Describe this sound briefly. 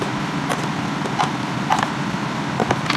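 Spoon clicking and scraping against black microwave cooking boxes as food is scooped from one box into the other.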